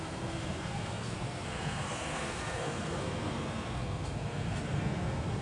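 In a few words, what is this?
jet engine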